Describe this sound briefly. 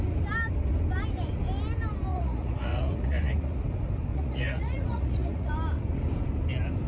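Steady road and engine rumble inside the cabin of a moving 12-passenger Chevy Express 3500 van, with children's voices chattering now and then over it.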